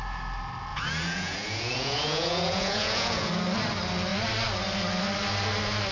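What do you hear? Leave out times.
DJI Phantom 2 quadcopter's motors and propellers, heard close from the camera on board. They spin with a steady whine.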